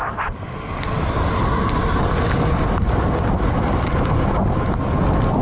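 Wind noise on the microphone of a handlebar-mounted camera on a moving bicycle, with the hiss of tyres on a wet road; it swells over the first second and then holds steady.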